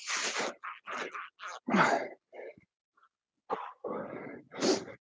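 A person breathing hard under exertion: short, forceful, irregular breaths and exhalations with brief gaps between them.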